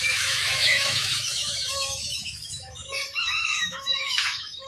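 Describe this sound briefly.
Many caged birds chirping and calling at once.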